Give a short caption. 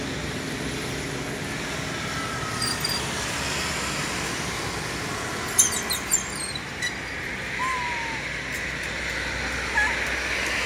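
Steady road-traffic noise with a vehicle passing.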